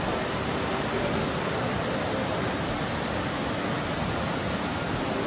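A fast, shallow stream rushing over boulders and small cascades: a steady, even rush of water that does not change.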